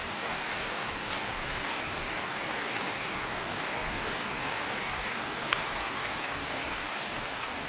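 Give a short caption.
Steady rush of flowing stream water, with a few faint scattered clicks.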